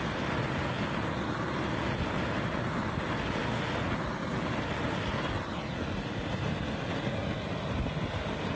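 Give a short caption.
Hose-fed gas blowtorch burning steadily.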